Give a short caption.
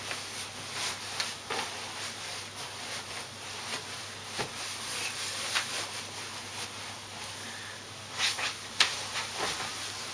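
Hotel bedding being handled: a duvet and sheets rustling as they are pulled off the beds and carried.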